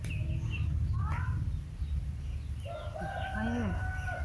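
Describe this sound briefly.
Roosters crowing several times, with small birds chirping in short high notes and a steady low rumble underneath.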